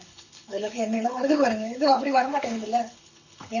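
Food frying in a pan with a faint sizzle, under a woman talking in Tamil. Her voice is the loudest sound and pauses twice briefly.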